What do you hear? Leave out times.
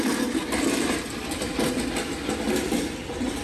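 Plate-loaded push sled's metal frame scraping and grinding over concrete paving as it is pushed, a continuous rough rumble broken by irregular scrapes and knocks.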